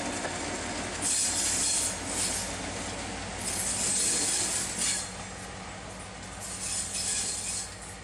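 Diesel locomotive A39, a CIÉ A class, passing close on broad-gauge track and drawing away: its engine gives a steady low hum that slowly fades. Several bursts of high, hissing wheel-on-rail noise come over it.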